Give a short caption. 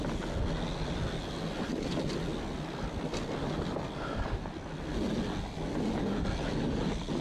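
Fat bike riding.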